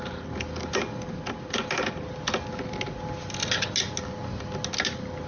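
Snap-ring pliers and a steel retaining ring clicking faintly and irregularly as the ring is worked into the fuel pressure regulator's bore, with a louder click at the very end as the ring seats.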